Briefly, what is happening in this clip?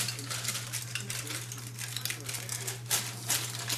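Hands rubbing and patting dry rub into raw beef ribs in a foil-lined metal pan: irregular soft slaps and taps, with some crinkling of the aluminum foil. A steady low hum runs underneath.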